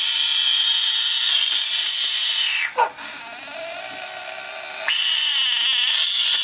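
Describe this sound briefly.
Horned frog screaming.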